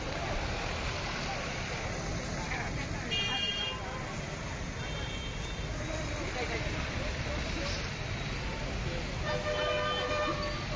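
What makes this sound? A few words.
police siren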